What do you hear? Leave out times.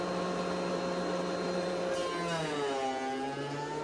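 Benchtop thickness planer running with a steady whine.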